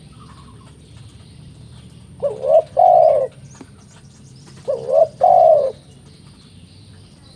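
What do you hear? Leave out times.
Spotted dove cooing.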